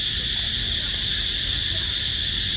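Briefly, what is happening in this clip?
Steady high-pitched insect buzzing over a low rumble, with a few faint, brief wavering calls now and then.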